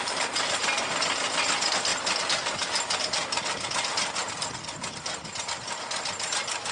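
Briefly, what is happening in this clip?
Old tractor engine running while the potato digger it pulls clatters, its grate and chain rattling in a rapid, continuous stream of ticks.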